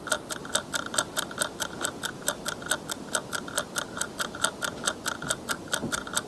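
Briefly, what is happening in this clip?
Pear-shaped mechanical twist kitchen timer ticking in a fast, even rhythm, just wound and counting down.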